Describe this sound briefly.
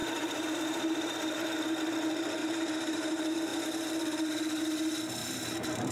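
Wood lathe running with a steady motor hum while a turning tool cuts the spinning cherry blank, adding a continuous hiss of shavings.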